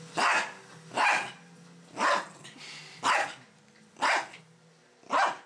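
Small fluffy dog barking six times, about one bark a second, while playing with a plush toy.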